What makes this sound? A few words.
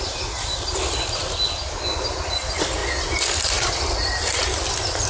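park ambience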